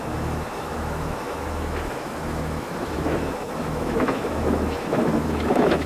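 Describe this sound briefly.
Thunderstorm.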